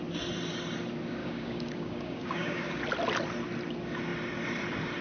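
Swimming-pool water sloshing and splashing as a snorkeller paddles, with a steady hum underneath and a few small splashes about two and a half seconds in.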